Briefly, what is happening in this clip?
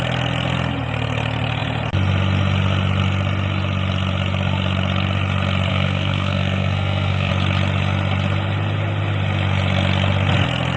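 A tractor engine running steadily at low revs.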